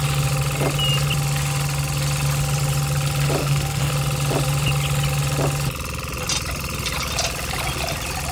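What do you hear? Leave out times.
Small motor running steadily with an engine-like hum, driving a model engine's belt and pulleys.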